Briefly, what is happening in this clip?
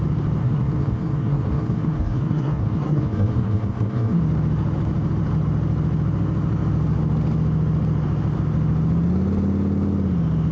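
Cobra replica's V8 engine running at a steady cruise, heard from the open cockpit over wind and road noise.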